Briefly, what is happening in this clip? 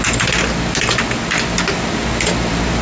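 Typing on a computer keyboard: quick runs of key clicks with short pauses between them, as a shell command is entered line by line.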